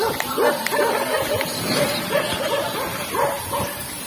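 A dog barking over and over in quick succession, about three short barks a second.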